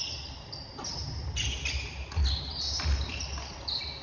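Basketball bouncing on a hardwood gym floor, with sneakers squeaking as players move, in a large echoing hall. The ball thumps hardest twice, a little past the middle.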